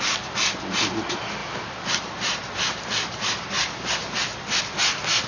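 Trigger spray bottle squirting soapy cleaner onto an outboard powerhead in quick, short hissing spritzes. A few come early, then after a short pause they run steadily at about three a second from about one and a half seconds in.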